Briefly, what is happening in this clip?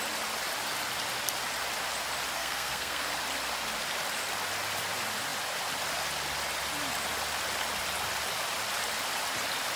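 Shallow, rocky creek running steadily over stones.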